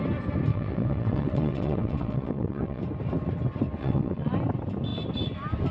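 Riding inside a moving auto-rickshaw: its engine runs steadily under constant road and wind rumble.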